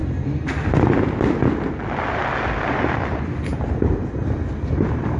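Fireworks and firecrackers going off: a cluster of sharp bangs about half a second in, then a stretch of hiss and a few scattered single pops.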